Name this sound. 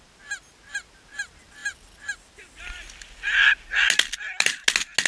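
goose, shotgun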